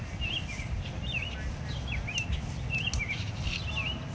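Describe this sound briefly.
A songbird singing a steady run of short, quick chirping notes that sweep up and down, over a low rumble.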